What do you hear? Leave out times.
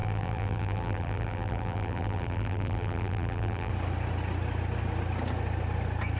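Engine of a homemade telehandler running steadily at idle just after starting.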